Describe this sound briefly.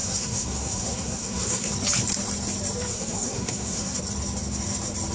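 A steady hum with a few short, sharp noises from a mating pair of Indian star tortoises.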